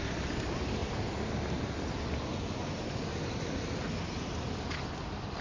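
Road traffic: cars driving past on the street, a steady rumble of engines and tyres.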